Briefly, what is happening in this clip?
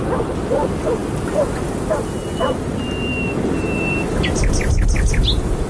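Birdsong over a steady low rushing background.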